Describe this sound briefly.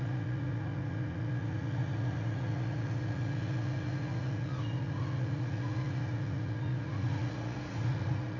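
Steady hum of a hot-air soldering station blowing on a radiator fan thermal switch.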